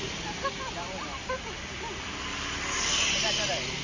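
Steady road traffic noise, with people laughing and chatting in short bursts over it.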